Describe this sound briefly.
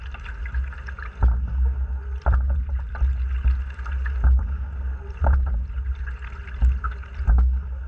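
Fluidesign racing single scull under way, heard from a camera fixed to the hull: a steady rush of water along the hull over a heavy low rumble.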